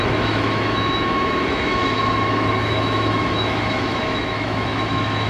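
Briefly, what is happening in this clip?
Jet airliner engines running.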